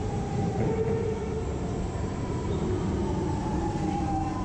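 Singapore MRT metro train pulling into the platform and coming to a stop: a loud, steady low rumble with a whining tone that moves higher about three seconds in.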